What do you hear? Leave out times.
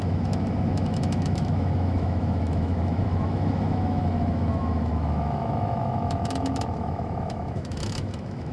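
Inside the cabin of a 2007 MCI D4500CL coach under way, its Caterpillar C13 diesel engine running with a steady low drone and a high steady whine.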